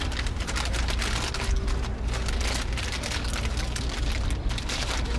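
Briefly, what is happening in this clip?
Brown paper bag crinkling and crackling close to the microphone as food is taken out of it, over a steady low rumble of wind on the microphone.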